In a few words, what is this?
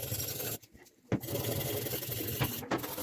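scrubbing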